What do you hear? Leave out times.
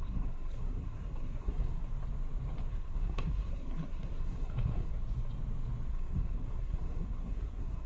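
Toyota FJ Cruiser driving along a dirt forest road, heard from inside the cabin: a steady low rumble of engine and tyres on the dirt, with scattered small clicks and knocks.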